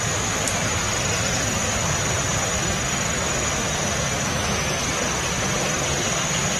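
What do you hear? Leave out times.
Insects shrilling steadily in the forest: one continuous high-pitched drone.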